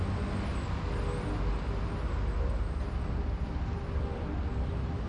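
Steady, loud road traffic noise from passing vehicles, strongest in the low end.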